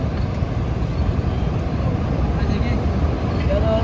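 Steady noise of sea surf washing onto a beach, heaviest in a low rumble. Faint voices come in near the end.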